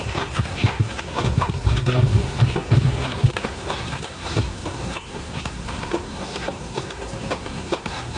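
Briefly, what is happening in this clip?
Close-miked eating: wet chewing, smacking and sticky mouth sounds from a man eating grilled chicken and fried rice by hand, with a steady run of small crackles and clicks.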